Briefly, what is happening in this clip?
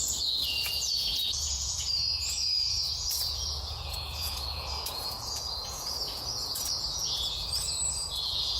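Woodland birds chirping and singing, over a low steady rumble, with scattered small clicks and scrapes from a knife carving a wooden spoon.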